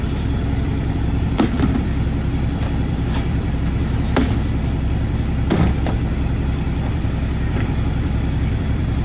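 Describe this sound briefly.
Rear-loader garbage truck's diesel engine idling steadily while plastic bins are emptied into its hopper, each knocked against the hopper edge.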